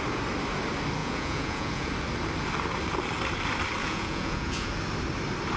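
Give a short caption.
Diesel engines of several hydraulic excavators running steadily under working load, a continuous loud engine noise with no breaks.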